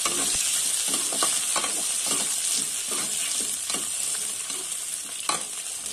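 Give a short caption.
Green peas and onions sizzling in hot oil in a kadhai, stirred with a metal slotted spoon that scrapes and knocks against the pan.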